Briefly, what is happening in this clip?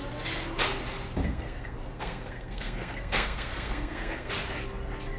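Thin plastic grocery bags rustling in several bursts as groceries are bagged.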